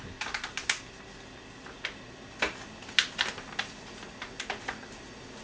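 Plastic food packaging crinkling and crackling as it is handled: soft, short crackles at uneven intervals.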